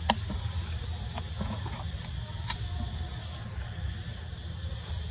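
Forest ambience: a steady high insect drone over a low rumble, with a sharp click just under half a second in and a fainter one about two and a half seconds in.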